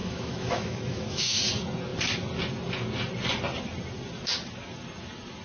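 Plastic Pepsi bottle being opened: a short hiss of escaping carbonation about a second in, with light clicks and taps of the screw cap and bottle handling before and after it.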